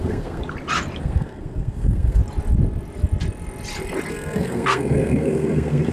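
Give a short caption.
Water sloshing and splashing against a fishing boat's hull, with scattered clicks.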